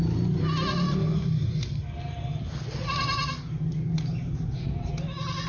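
Goat bleating three times, each a short, high, wavering call about two seconds apart, over a steady low hum.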